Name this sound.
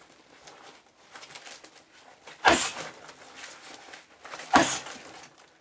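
punching bag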